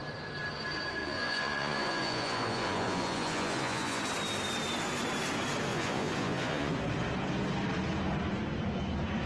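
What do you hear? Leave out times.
Cessna Citation XLS+ business jet's twin Pratt & Whitney PW545C turbofans at takeoff power as it climbs out past and overhead.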